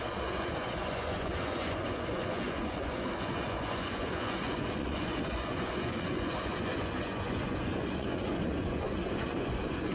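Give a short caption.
Heavy diesel earthmoving machinery running steadily, the excavator working as it digs and loads dirt.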